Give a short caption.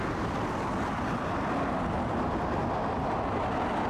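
Airbus A321neo's CFM LEAP-1A turbofan engines on approach to land: a loud, steady jet rush.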